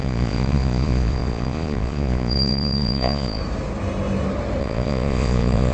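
A steady low rumble with a low hum that comes in about two seconds in, and a faint high tone for about a second around the middle.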